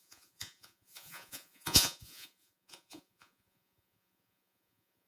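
Clear plastic set squares knocking and sliding against each other on a drawing board: a few light clicks, with one sharp clack about one and a half seconds in.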